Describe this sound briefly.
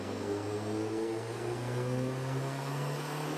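VW MK4 1.8T 20-valve turbocharged four-cylinder, fitted with a big Garrett GTX3076 turbo, making a full-throttle third-gear pull on a chassis dyno.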